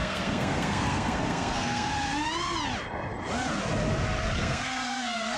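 FPV quadcopter's motors whining, the pitch swinging up and down again and again as the throttle changes in flight.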